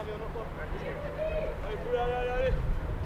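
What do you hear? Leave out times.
Players' voices calling across a rugby pitch, heard at field level.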